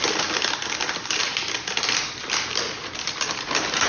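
Christmas wrapping paper crinkling and rustling as it is folded around boxes by hand: an uneven run of quick crackles.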